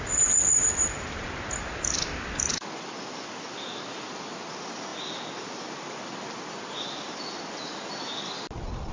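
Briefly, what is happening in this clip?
Forest ambience in several spliced pieces: birds chirping and whistling over a steady background hiss.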